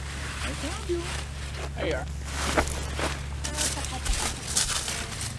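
Cucumber vines rustling, with short irregular knocks and snaps as pickling cucumbers are picked by hand, over a steady low hum. Faint voices come through briefly in the middle.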